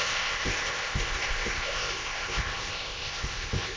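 Thin slices of beef sizzling in oil in a frying pan, stirred and turned with a wooden spatula, with a steady low hum underneath from about a second in.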